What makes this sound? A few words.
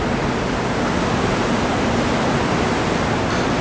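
wind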